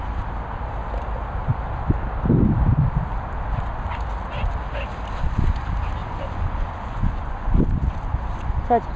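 Wind and handling rumble on a handheld phone microphone while walking over grass, with a few short, low sounds, the loudest about two and a half seconds in and again about seven and a half seconds in.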